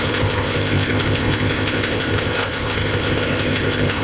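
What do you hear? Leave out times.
Car engine idling steadily, with about ten sharp clicks standing out at irregular intervals: an unidentified engine noise whose source is not yet found.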